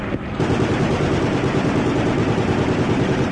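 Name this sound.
machine gun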